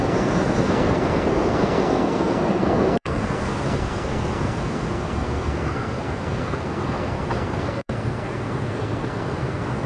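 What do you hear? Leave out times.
Elevated subway train running on the steel el structure overhead.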